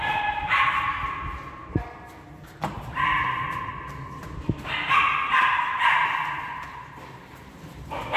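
A dog whining and yelping in four drawn-out, high-pitched whines of one to two seconds each. Two sharp knocks fall between them.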